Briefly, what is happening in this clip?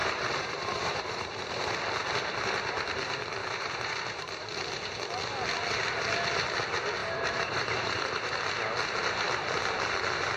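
Strings of firecrackers going off in a dense, steady crackle, heard over crowd chatter.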